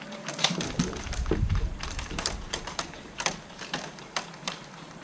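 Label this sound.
airsoft gun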